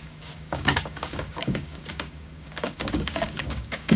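A kitten scrambling and clawing at a cat tree's sisal-rope post: scattered scratchy clicks and rustles, with a louder knock about four seconds in.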